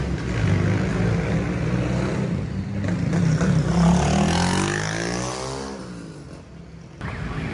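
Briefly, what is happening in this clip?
City street traffic: a steady low rumble of road vehicles.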